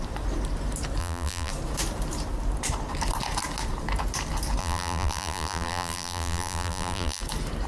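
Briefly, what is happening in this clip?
Grey parrot cracking and chewing grain kernels with its beak: irregular sharp cracks over a continuous low crackle.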